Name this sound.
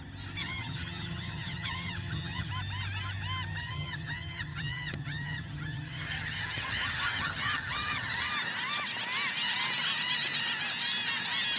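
gull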